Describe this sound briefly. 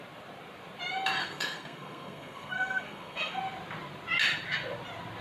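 Spoon and fork clinking against ceramic plates during a meal.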